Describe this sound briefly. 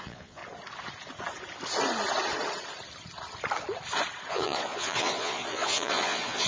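Bamboo polo fish traps being plunged down hard into shallow river water, each stroke a splash, with wading splashes between.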